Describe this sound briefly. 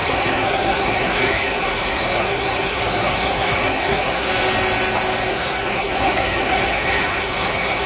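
Industrial four-sided planer running steadily: an even, unbroken machine noise with a steady whine over it.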